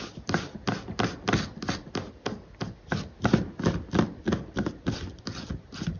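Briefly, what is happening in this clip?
A brush spreading contact adhesive on leather.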